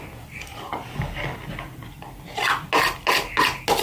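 Someone eating noodles from a plastic bowl with a fork: quiet for the first half, then a quick run of sharp clicks and taps, about three a second.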